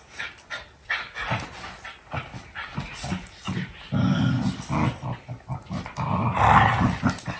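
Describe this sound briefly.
Two dogs growling in play while tugging at a furry toy: a run of short growls.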